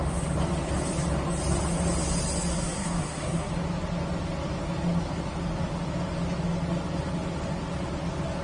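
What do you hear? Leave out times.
The ferry's MWM diesel engine running steadily, heard inside the wheelhouse as a constant low hum.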